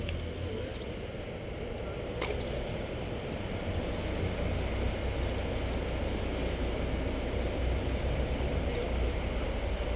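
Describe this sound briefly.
Street traffic at an intersection.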